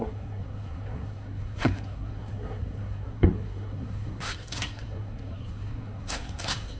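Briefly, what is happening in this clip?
Knife work on a large bluefin tuna: two knocks.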